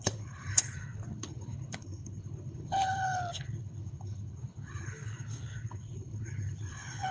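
A cat meows once, a short call falling slightly in pitch about three seconds in, then gives a fainter, briefer meow near the end.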